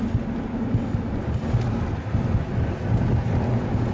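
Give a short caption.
A car driving along a country road: a steady low rumble of road and wind noise.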